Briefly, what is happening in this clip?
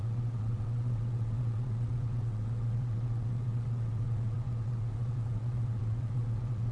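A steady low hum at an even level throughout.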